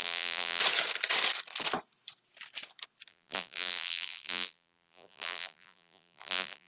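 Plastic packaging crinkling as a clear plastic bag is pulled out of a plastic mailer bag and handled: a continuous rustle for about two and a half seconds, then short separate crinkles.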